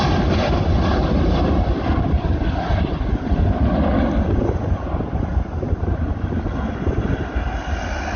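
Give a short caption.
Jet airliner passing low overhead.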